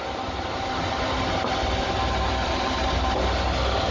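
Steady low rumbling hum with a hiss of background noise, like machinery or traffic, growing slightly louder, with a faint click about one and a half seconds in.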